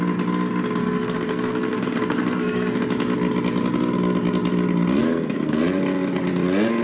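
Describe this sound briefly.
Bombardier 583 two-stroke twin snowmobile engine with a freshly rebuilt top end, starting suddenly and running steadily.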